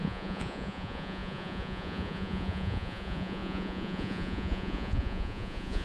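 Street traffic: vehicles going by with a steady low engine rumble and hum.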